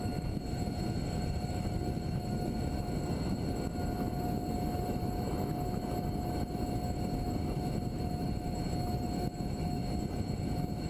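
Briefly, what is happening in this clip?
Electric ducted fan of an FF-22 foam RC jet whining steadily in flight, heard from the onboard GoPro over a rush of wind noise.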